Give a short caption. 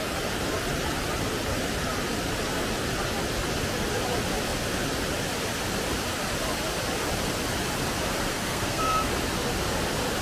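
Kravice waterfalls' tufa cascades rushing, a steady, even noise of falling water.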